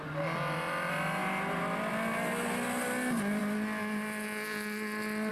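Peugeot 208 rally car engine running hard at high revs, held at a steady pitch as the car drives past. The pitch steps down once about halfway through.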